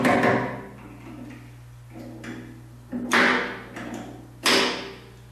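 Magnetic drill on a steel tractor bucket: a steady low hum, broken three times by short, sudden bursts of noise from the drill that die away quickly.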